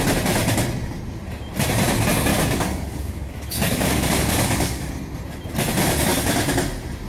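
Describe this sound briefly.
Freight train rolling past at close range.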